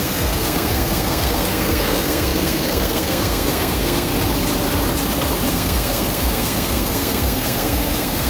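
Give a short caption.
River water rushing between large moss-covered stepping stones close to the microphone, a loud, steady, unbroken rush.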